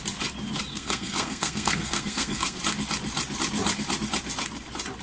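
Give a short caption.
Old-style black domestic sewing machine stitching in two runs: a steady, moderate run of stitches.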